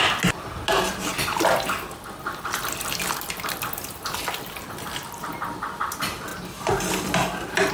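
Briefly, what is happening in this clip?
A spoon scooping stew out of an electric cooker's inner pot into a bowl: repeated clinks and scrapes against the pot and bowl, with broth splashing and dripping.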